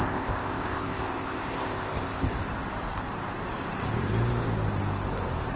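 Street traffic heard through an action camera's built-in microphone: a steady wash of road noise and low rumble, with a low engine hum swelling about four seconds in as a vehicle passes.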